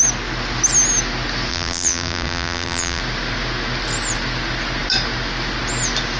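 Rescued nestling bird peeping: short, very high, thin chirps repeated about once a second, the begging calls of a baby bird at feeding time. A single sharp click a little before five seconds in.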